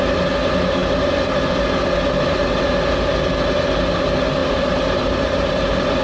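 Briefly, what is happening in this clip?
CNC milling machine's spindle running steadily while an end mill cuts machinist wax, with a steady hum of several tones.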